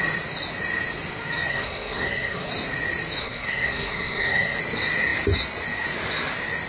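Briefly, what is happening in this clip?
Steady high-pitched insect chirping, like crickets.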